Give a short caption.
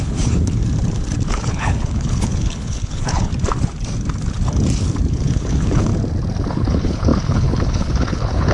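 Mountain bike being ridden over a bumpy, sandy forest trail: tyres running on dry sand and dirt, with frequent knocks and rattles from the bike over the bumps, and wind rumbling on the microphone.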